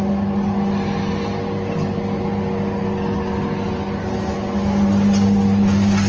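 Steady low machine-like hum with a few faint taps near the end.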